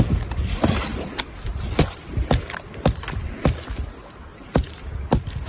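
A fixed-blade knife being batoned into a slab of dry, rotten punk wood: sharp wooden knocks, about nine of them at roughly two a second, with a short pause about three and a half seconds in.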